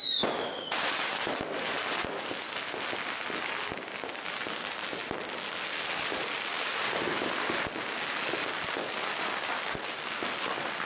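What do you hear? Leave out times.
Fireworks: a ground fountain firework hissing while dense firecrackers crackle and pop without pause.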